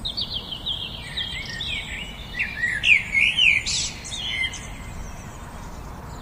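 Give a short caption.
Several songbirds singing and calling at once, a busy chorus of short chirps, trills and whistles, over a faint low background rumble.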